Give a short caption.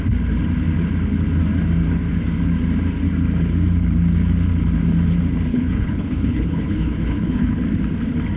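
Motorboat engine running steadily at speed, its pitch wavering a little over a constant low rush of wind and water.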